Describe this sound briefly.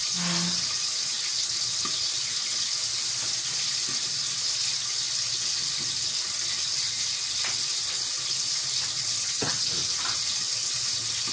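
Vegetables sizzling steadily in a stainless steel pan over a gas burner, an even hiss with no pauses.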